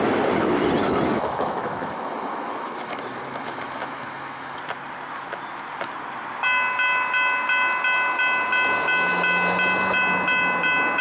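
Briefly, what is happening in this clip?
Steam locomotive and its carriages passing at speed.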